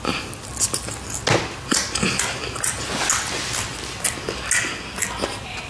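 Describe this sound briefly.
Close-miked chewing of jerk chicken.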